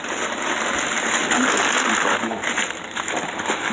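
Gift wrapping paper rustling and crinkling as a present is handled and unwrapped, loudest about two seconds in.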